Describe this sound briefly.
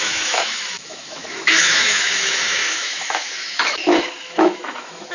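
Long stretches of loud hissing noise, broken by sharp clicks and knocks from steel pliers cutting binding wire and from wooden pieces being handled on a workbench.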